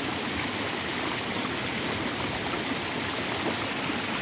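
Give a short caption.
Water of a small stream rushing steadily over rocks at a low cascade.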